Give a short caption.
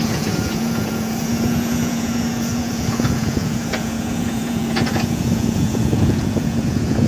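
JCB 3DX backhoe loader's diesel engine running steadily under load with a constant whine, while the backhoe bucket digs into stony rubble, with a few sharp knocks of stone on steel.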